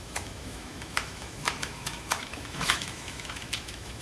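Fingertips pressing and tapping small glued cardstock pieces down onto a folded card, with paper handling: a handful of faint, irregular taps and clicks.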